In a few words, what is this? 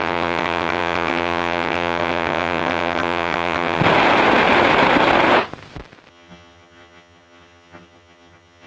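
applause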